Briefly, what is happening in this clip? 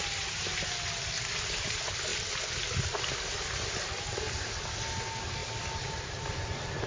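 Outdoor woodland ambience with a steady hiss that swells and fades.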